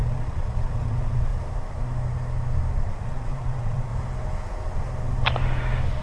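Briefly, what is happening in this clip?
The two six-cylinder Continental IO-550 engines and propellers of a Beechcraft G58 Baron droning steadily on final approach, heard inside the cockpit.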